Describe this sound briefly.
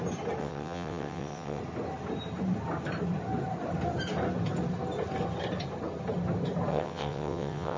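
Volvo EC480DL crawler excavator's diesel engine running steadily, with scattered metallic clicks and clanks over the low drone.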